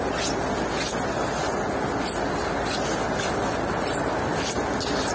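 Footsteps walking at a steady pace on a damp forest dirt path: faint soft scuffs, a little under two steps a second.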